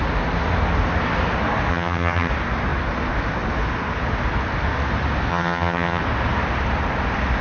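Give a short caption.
Steady road and traffic noise with a low rumble.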